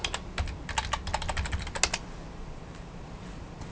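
Typing on a computer keyboard, entering a password: a quick run of keystrokes for about two seconds, ending with one louder key press, then only a low steady hum.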